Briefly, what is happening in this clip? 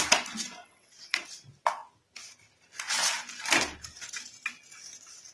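A motorcycle roller chain is lifted and scrubbed with a petrol-wet brush to clean off grime. There are several bursts of bristle scrubbing and metal links clinking.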